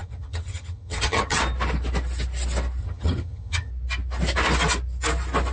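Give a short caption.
A marker scratching layout lines onto a steel sheet in short, irregular strokes, with a few sharp clicks and knocks from tools being handled and set down on the metal.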